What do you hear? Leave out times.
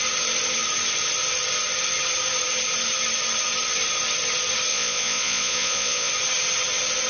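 Bandsaw sawmill running steadily with a constant high whine while the log sits on the carriage, not yet cutting.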